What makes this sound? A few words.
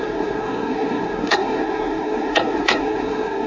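tools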